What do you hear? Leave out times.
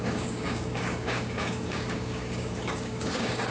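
Raccoon eating cat food from a bowl: irregular small crunches and clicks of chewing, over a steady low hum.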